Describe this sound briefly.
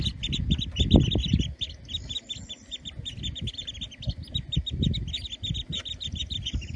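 Ruddy shelduck ducklings peeping: a rapid, continuous run of high chirps from the brood.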